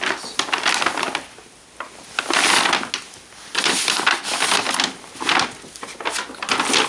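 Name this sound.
paper bag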